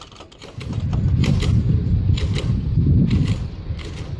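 Lowered level-crossing barriers and their hanging grilles creaking and clicking, a sharp click about once a second, over an uneven low rumble.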